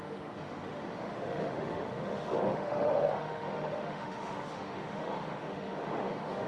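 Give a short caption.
RER A commuter train running at speed, heard from inside the carriage.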